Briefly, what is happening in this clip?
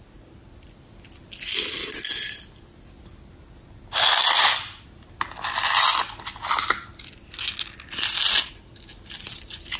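Close-up handling sounds while decorating slime with small plastic tools and pots.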